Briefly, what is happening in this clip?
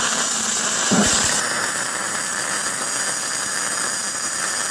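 Hobart 187 MIG welder's arc running a steady hissing weld bead on 3/8-inch steel plate with .030 wire, pulled (dragged) along the joint near the welder's maximum setting.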